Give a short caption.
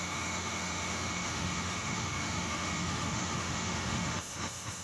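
Gravity-feed paint spray gun hissing as it sprays, over the steady running of an air compressor.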